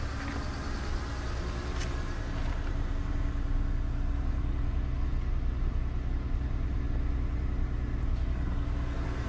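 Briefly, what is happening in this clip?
BMW inline-six (M50/M52/S52 family) running on freshly installed and balanced individual throttle bodies, idling steadily.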